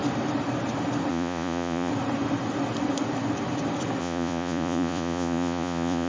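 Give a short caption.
Steady kitchen machine hum with a low droning tone, unchanging throughout, with a few faint light ticks.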